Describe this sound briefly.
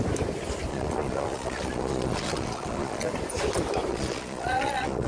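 Wind rumbling on the microphone.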